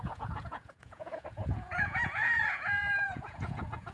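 A rooster crows once, a long call lasting over a second that starts about halfway through. Chickens cluck around it.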